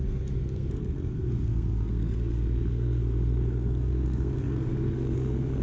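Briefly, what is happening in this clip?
Kubota LX2610 compact tractor's diesel engine running steadily under load while driving a front-mounted snowblower that throws snow, getting gradually louder as the tractor approaches.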